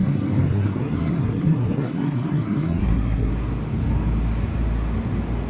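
Steady rumble of a running train, with low wind buffeting on the microphone from about three seconds in.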